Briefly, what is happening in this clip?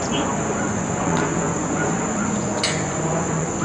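Steady high-pitched insect chorus, with a few clusters of short, high chirps and a low steady hum underneath.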